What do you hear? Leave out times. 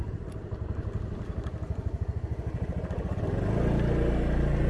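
A motorcycle engine running steadily under way, with road and street noise.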